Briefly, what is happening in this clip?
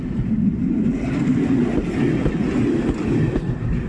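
A heritage train's carriages rolling past close by.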